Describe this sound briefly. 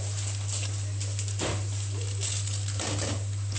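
Steady low hum with a faint high whine over it. Over that come small clicks and rustles of a piping bag and flower nail being handled.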